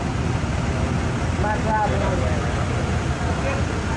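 Steady low rumble of idling vehicle engines, with faint voices talking in the distance about two seconds in.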